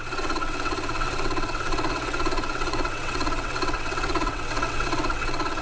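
Milling machine running steadily with a fly cutter boring out the worn, egg-shaped pivot hole of a cast-iron tractor clutch pedal to make it round again. The sound cuts off suddenly about five and a half seconds in.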